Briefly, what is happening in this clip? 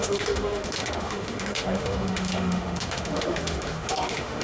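Players' hands slapping together in quick, irregular sharp claps as the two teams greet each other along a line. Under them run indistinct distant voices and a steady low hum.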